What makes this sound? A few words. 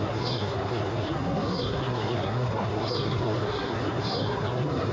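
chirping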